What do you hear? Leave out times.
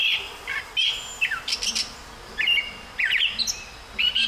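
Birds chirping and tweeting: many short, high, quick calls one after another.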